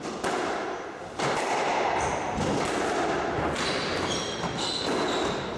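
Repeated thuds of a squash ball off the court walls and floor, with short high squeaks of court shoes on the hardwood floor, echoing in the enclosed court.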